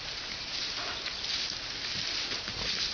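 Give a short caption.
Leaves and branches rustling in three short bursts as a young sambar stag rears up on its hind legs into a tree, over a steady hiss.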